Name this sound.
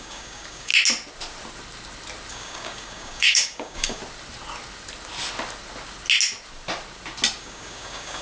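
clicker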